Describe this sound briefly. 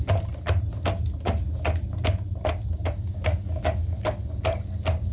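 A wooden pestle pounding lumps of dried kashk in water inside a plastic bottle.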